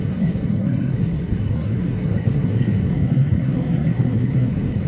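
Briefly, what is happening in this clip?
Jet airliner cabin noise while climbing just after takeoff: the engines and rushing airflow make a loud, steady drone with a constant hum in it.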